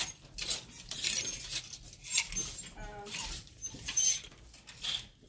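Plastic clothes hangers clacking and sliding along a clothing rack as garments are pushed aside one by one, with fabric rustling; a series of irregular sharp clicks, the loudest about four seconds in.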